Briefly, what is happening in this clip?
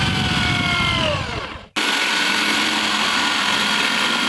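Electric hand drill boring into wood: a steady motor whine that sags in pitch as the bit bites. It runs in stretches.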